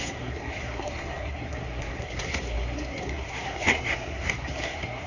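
A tortoise biting and chewing juicy watermelon: wet, crackly crunching bites, several in quick succession about three and a half seconds in.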